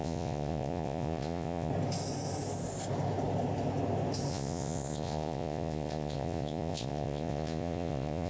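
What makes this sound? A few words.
spray paint can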